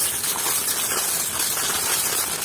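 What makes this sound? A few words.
crinkling material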